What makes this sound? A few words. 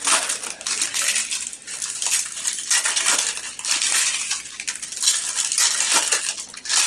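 card pack wrapper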